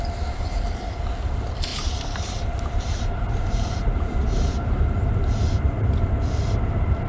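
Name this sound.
fly line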